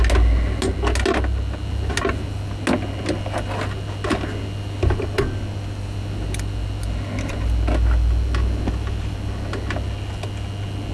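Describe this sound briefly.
Handling noise from the opened plastic handle housing of a Makita hammer and its wiring: irregular clicks, taps and light knocks as it is turned over in the hands.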